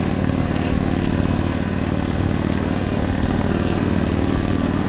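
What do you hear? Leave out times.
Motorcycle engine running at a steady, even pitch while riding along.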